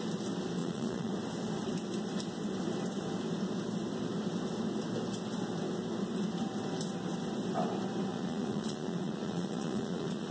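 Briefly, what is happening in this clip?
A steady low whirring hum, like a fan or motor running, with a few faint clicks.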